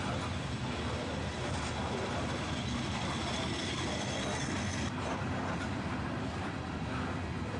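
Freight train of covered hopper cars rolling past: steady rumble of steel wheels on the rails, with clacking over rail joints and a faint high wheel squeal around the middle.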